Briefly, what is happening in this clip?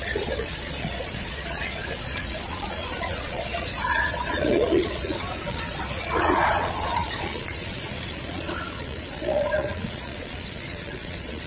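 Stick (shielded metal arc) welding arc burning on a pipe joint: a steady high hiss with rapid, dense crackling as the electrode melts in.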